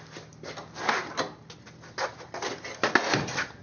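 Metal clunks, knocks and scrapes of a throttle body being set into a small bench vise and clamped, with the sharpest knocks about a second in and about three seconds in.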